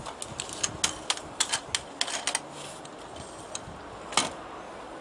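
Irregular sharp clicks and taps of the cut brush-holder fittings being bent and clipped into the clamp of a Harris telescopic window-cleaning pole, with one louder click about three-quarters through.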